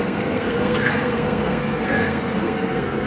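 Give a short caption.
Steady machine hum with a constant tone, like a fan or indoor trainer in a small room.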